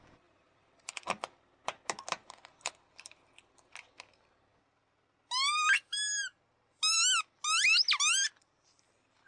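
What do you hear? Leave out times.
A car tyre crushing toys on asphalt: hard plastic cracking and crunching in short clusters.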